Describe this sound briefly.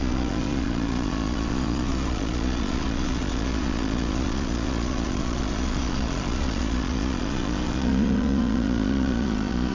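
CFMoto ATV engine running while riding on a dirt track.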